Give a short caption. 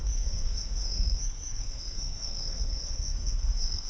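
A steady insect chorus, a high, fast pulsing trill that continues unbroken, over an uneven low rumble.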